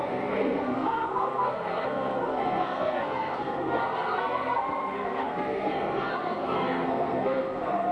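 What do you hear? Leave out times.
Crowd chatter: many guests' overlapping conversations blending into a continuous babble at an even level, with the reverberation of a large hall.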